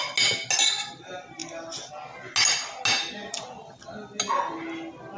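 Metal fork and spoon clinking and scraping against a plate while eating, a string of sharp clinks, the loudest about two and a half seconds in.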